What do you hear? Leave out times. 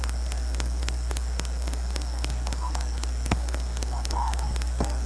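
Steady low electrical hum with hiss and a fast, regular faint ticking of static from an open microphone.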